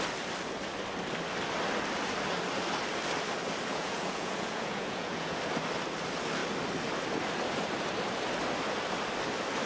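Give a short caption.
Boats running fast through rough inlet water: a steady rush of spray, wind and outboard engines.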